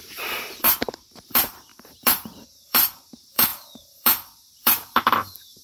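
Blacksmith's hand hammer beating a piece of iron on a small anvil. Seven steady, evenly spaced blows about one and a half a second, each with a short metallic ring, then a few lighter quick taps near the end.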